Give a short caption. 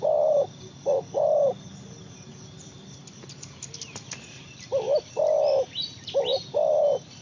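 Spotted doves cooing.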